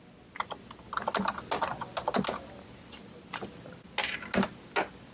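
Typing on a computer keyboard: quick runs of keystroke clicks, one flurry starting about half a second in and a shorter run near the end.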